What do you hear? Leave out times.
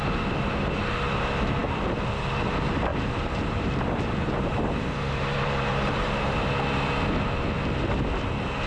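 Wind buffeting the microphone of a camera on a moving bicycle, over steady city traffic.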